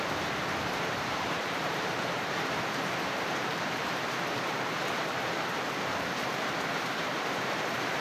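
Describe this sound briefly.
Heavy rain falling steadily, splashing into puddles across a waterlogged yard.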